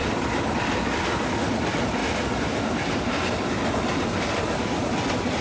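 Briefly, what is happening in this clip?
Commuter electric multiple-unit train passing close by.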